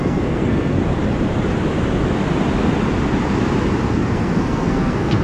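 Steady wind buffeting the microphone over the wash of ocean surf breaking and running up a sandy beach, with a couple of faint clicks near the end.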